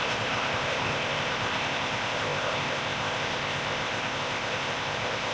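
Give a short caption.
Steady drone of running machinery, even and unchanging, with faint steady tones through a broad hiss.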